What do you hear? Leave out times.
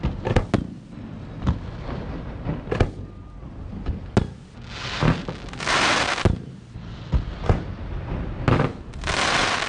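Fireworks going off.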